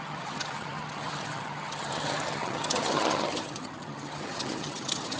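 Trikke three-wheeled carving scooter's small wheels rolling over rough asphalt: a steady crackling hiss with faint clicks. It swells for about a second and a half partway through, then settles back.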